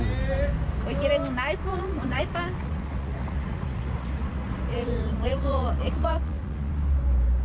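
Voices talking on and off, over a steady low rumble of street noise.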